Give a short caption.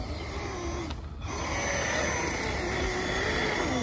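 Electric drive of a Traxxas TRX-4 Sport RC crawler (Holmes Hobbies Revolver brushed motor on a Castle Sidewinder 4 ESC) whining, its pitch rising and falling with the throttle as the truck crawls. The sound breaks off abruptly a few times.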